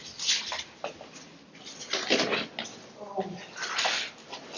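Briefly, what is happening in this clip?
Irregular footsteps scuffing and crunching over debris on a concrete tunnel floor.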